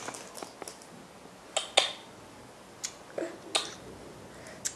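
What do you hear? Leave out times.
A baby moving and rolling about on a carpeted floor.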